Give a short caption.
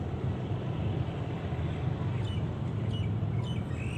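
Diesel locomotive engine running at a steady hum that slowly fades.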